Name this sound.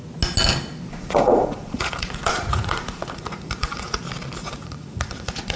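spoon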